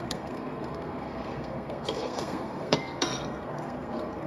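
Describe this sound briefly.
Eating a bowl of laksa noodles: scattered wet slurping and squishing of noodles and soup, with occasional light clicks of chopsticks against the ceramic bowl, over a steady background hum.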